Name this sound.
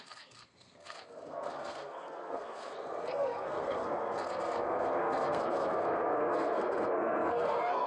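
rocket explosion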